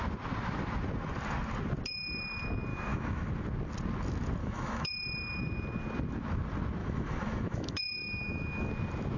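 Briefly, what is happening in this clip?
Steady wind rush on the microphone and tyre noise from a moving bicycle.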